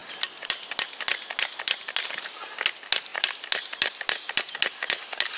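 A metal tent peg being hammered into the ground: sharp, even knocks, about three to four a second, starting about half a second in.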